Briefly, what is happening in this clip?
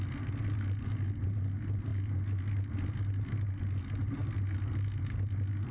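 Loud, steady low rumble of wind and road vibration picked up by a seat-mounted GoPro Hero 2 on a moving bicycle.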